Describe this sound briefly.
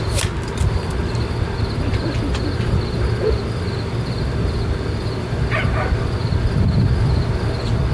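Three shots from a .25 calibre Benjamin Marauder air rifle.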